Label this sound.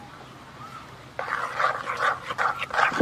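animal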